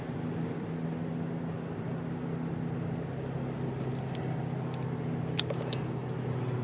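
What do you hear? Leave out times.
Small metal jigsaw parts clinking and clicking as they are handled.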